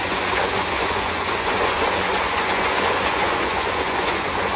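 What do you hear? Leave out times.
Steady rushing-water noise, like rain or running water: a continuous even hiss over a low rumble that neither rises nor falls.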